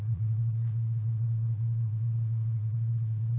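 Steady low electrical hum, a single tone that holds without change.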